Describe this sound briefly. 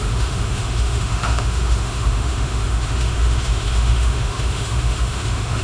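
Steady low rumble and hiss of kitchen background noise, with a few faint clicks.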